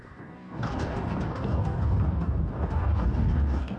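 Wind buffeting the microphone: a fluctuating low rumble and rush that starts about a second in.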